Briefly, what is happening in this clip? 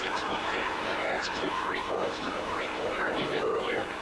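Basketball bouncing on a hardwood court, short repeated thuds, over the murmur of an arena crowd.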